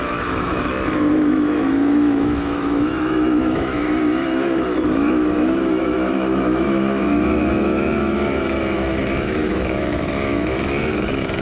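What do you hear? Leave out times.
Dirt bike engine running under load on a rough track, its revs rising and falling constantly.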